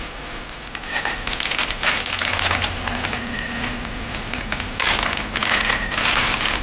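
Paper and plastic packaging being handled and pulled open by hand, crinkling in short runs, with one sharp crackle about five seconds in.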